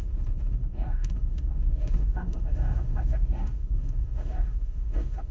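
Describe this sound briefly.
Car interior noise while driving over a rough, potholed dirt road: a steady low rumble of engine and tyres, with scattered knocks and rattles from the bumps.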